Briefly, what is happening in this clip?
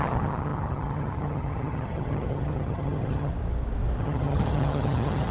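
Steady road noise of a car driving: a continuous low rumble of engine and tyres on the road.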